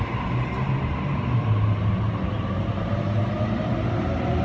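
Double-deck electric passenger train running slowly along the platform as it draws to a stop: a steady low rumble of wheels and traction gear with a faint gliding motor whine.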